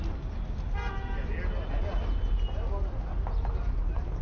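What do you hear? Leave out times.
Market street ambience.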